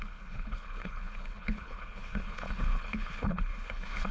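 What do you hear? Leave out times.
Kayak paddled down a shallow river rapid: river water rushing and splashing around the hull, with repeated sharp splashes of paddle strokes over a steady low rumble.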